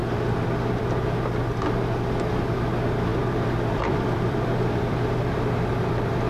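Steady low electrical hum and hiss of room noise, with a few faint clicks of SDRAM memory modules being fitted into the memory slots of a Power Mac G4's logic board; one sharper click comes about halfway through.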